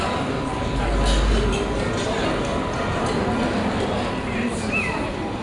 Aarau, Pelzgasse, evening, Schweiz - Pelzgasse1
Continuation of the evening walk through the quiet streets of Aarau, some talks, some water.